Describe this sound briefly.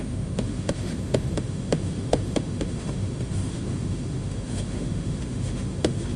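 Stylus tapping and scratching on a writing tablet as an equation is written out: faint irregular clicks over a steady low hum.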